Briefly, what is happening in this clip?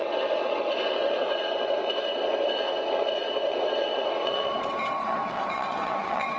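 O gauge model trains rolling along the track.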